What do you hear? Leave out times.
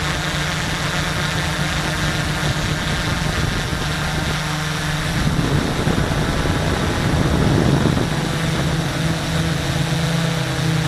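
XAircraft X650 quadcopter's electric motors and propellers running with a steady, multi-tone hum, heard from the camera mounted on the craft.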